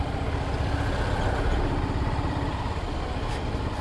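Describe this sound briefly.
Motorcycle engine running steadily at low speed while the bike rolls along in slow traffic, with road noise underneath.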